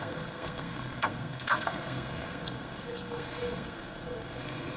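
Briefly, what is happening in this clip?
A few short, sharp clicks from hands working small fishing tackle.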